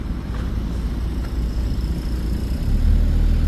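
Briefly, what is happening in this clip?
Diesel multiple-unit train engine running at the crossing.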